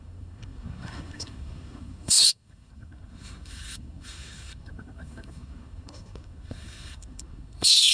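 Trapped short-tailed weasel (ermine) vocalizing: two sharp, loud hisses, about two seconds in and again near the end, with softer hissing bursts and a faint rapid trill between them.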